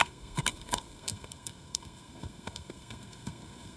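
A horse trotting around a dirt round pen: a quick, uneven series of hoofbeats, sharpest in the first second or two and fainter after.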